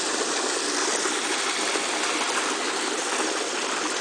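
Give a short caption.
Water running and splashing steadily into concrete koi ponds from inlet pipes, a continuous rushing.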